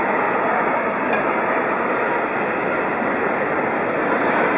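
Steady jet airliner engine noise, an even rushing sound that holds level without rising or falling.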